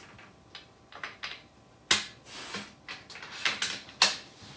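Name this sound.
handling noise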